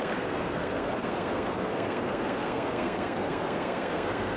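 Steady rushing of a fast-flowing river running over rocks.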